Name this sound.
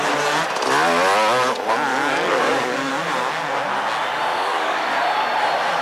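motorcycle engine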